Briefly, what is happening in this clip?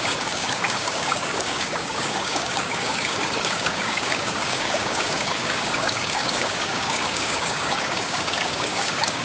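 A stream of running water flowing steadily, an unbroken trickling and rushing.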